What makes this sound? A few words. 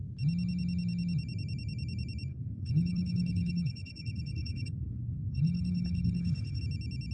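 mobile phone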